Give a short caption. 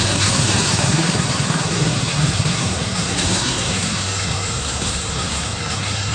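Engine of road-paving machinery running steadily at idle, a low even drone.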